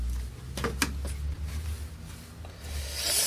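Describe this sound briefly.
Stiff brush sweeping sawdust and wood slivers across a miter saw's metal table and throat insert, a scratchy rubbing broken by several sharp clicks and knocks of small wood scraps and the insert being handled.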